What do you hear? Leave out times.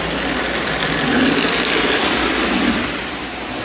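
Marx 666 die-cast toy steam locomotive with a double-reduction electric motor, pulling plastic freight cars around three-rail tinplate track: a steady motor whir and wheel rumble on the metal rails.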